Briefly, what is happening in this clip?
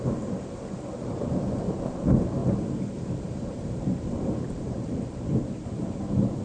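Thunderstorm.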